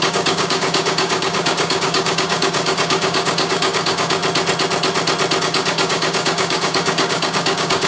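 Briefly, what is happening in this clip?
CNY E900 computerized embroidery machine stitching a design: a steady, rapid clatter of the needle bar with the embroidery hoop stepping along under it.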